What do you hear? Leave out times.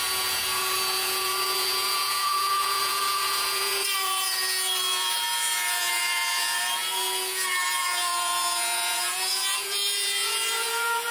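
Compact trim router running while its bit cuts a rabbet in plywood. The motor's pitch sags and wavers under the load of the cut.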